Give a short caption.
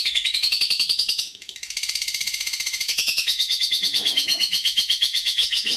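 Lovebird ngekek.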